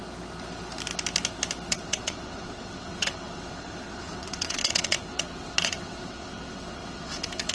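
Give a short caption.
Work noise from hot-gluing cardboard fins onto a cardboard rocket tube.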